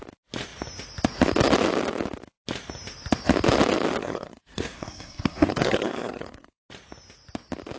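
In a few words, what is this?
fireworks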